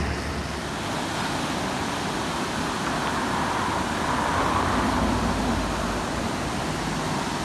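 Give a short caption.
Road traffic.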